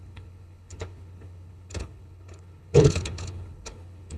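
Computer mouse clicks: a handful of sharp, scattered clicks, with a louder clatter about three seconds in, over a faint steady low hum.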